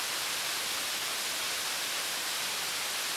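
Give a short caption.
A sharp click.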